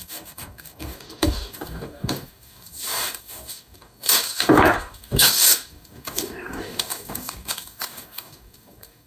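Masking tape being pulled from the roll and torn, with the loudest rips around the middle, between softer rustling and tapping as strips are handled and pressed down onto paper.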